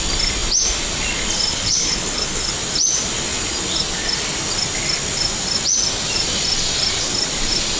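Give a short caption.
Insects calling in the forest.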